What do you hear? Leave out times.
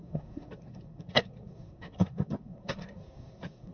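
Clicks and knocks of kitchen items being handled and set down on a counter.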